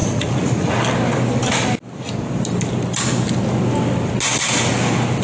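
Fast-food restaurant background noise: a steady low hum with faint voices. It cuts out briefly about two seconds in, and a few light clicks and knocks follow.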